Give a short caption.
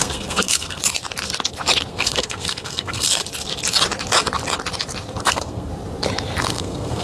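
Corgi biting and crunching through a whole roasted fish.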